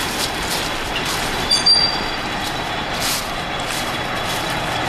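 A steady machine rumble, like a large engine running, with a brief high squeal about two seconds in.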